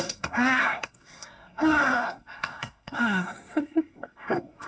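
A woman huffing and hissing hard breaths out through her open mouth, four or five times, with short falling voiced groans, from the burn of hot green chilies. A few light clinks of the ceramic bowl come between the breaths.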